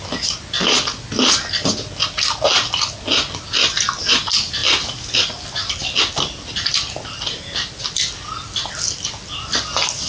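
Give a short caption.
Close-up eating sounds of a person eating rice, curry and omelette by hand.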